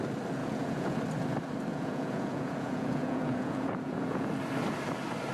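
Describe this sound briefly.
Car engine pulling hard through the gears, its pitch climbing slowly in long rises and dropping at the shifts.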